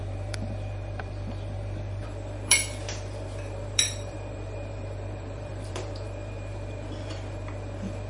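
A metal spoon clinking against a glass bowl twice, about a second apart, each strike ringing briefly, with a few lighter taps. A steady low hum runs underneath.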